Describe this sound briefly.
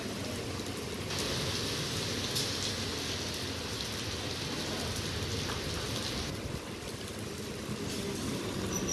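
Electric multiple-unit local train rolling along the platform: a steady low rumble of coaches and wheels on rail, with rain falling.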